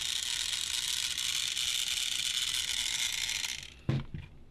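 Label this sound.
toy train motor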